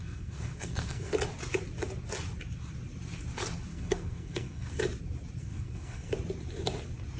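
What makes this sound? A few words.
hairbrush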